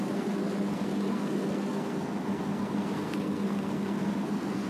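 Craftsman LT2000 riding lawn tractor's engine running steadily at a constant pitch while mowing a steep hill.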